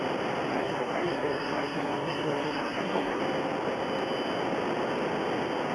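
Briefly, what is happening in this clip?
Quest Kodiak's PT6A turboprop engine and propeller running steadily, heard inside the cockpit as a loud, even cabin drone while the plane descends on approach.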